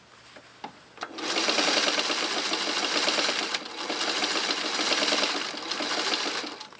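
Singer 301 sewing machine stitching through a folded denim jeans hem. It starts about a second in after a few light clicks, runs steadily with a brief easing off about midway, and slows to a stop near the end.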